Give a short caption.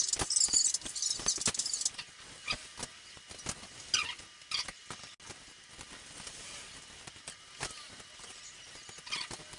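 Plastic shell parts of a DJI Phantom 4 drone being handled and fitted together: scattered small clicks, with three longer spells of high scraping and rustling.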